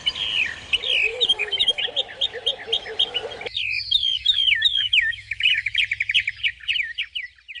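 Birds chirping and twittering: many short chirps over one another, with a lower chirping voice that stops suddenly about halfway, then quicker chirps and a fast trill until the sound cuts off just before the end.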